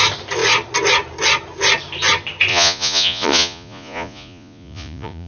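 A spoon stirring sauce in a pot, scraping in quick regular strokes about two to three a second, with one sharper, louder knock a little after halfway before the stirring stops; a low hum remains.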